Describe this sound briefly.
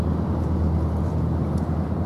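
Steady low drone of a cruise ship's engines and machinery as it sails past, an even hum with no sudden sounds.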